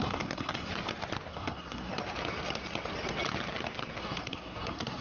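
Fireworks display going off: a rapid, irregular crackle of sharp pops, several a second, with one louder burst a little past halfway.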